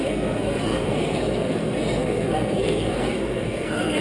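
Steady murmur of many people talking at once, with a few distant voices rising faintly above it near the end.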